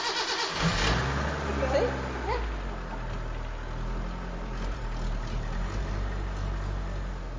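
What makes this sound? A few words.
car engine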